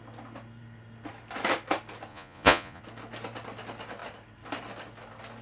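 Nerf Modulus Recon MK II spring blaster with a 30-dart drum being handled and test-fired: a cluster of plastic clacks about one and a half seconds in as it is primed, then one sharp snap of the shot just before three seconds. After the shot come rapid light plastic clicks and rattles, over a faint steady hum.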